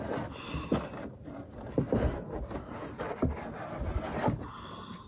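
Handling noise as a Starlink satellite dish is lifted out of its cardboard shipping box: a few scattered knocks and scrapes of the dish against the packaging, the loudest about one and a half seconds in.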